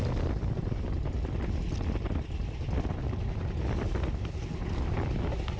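Wind buffeting the microphone over the steady low rumble of a small fishing boat underway while trolling.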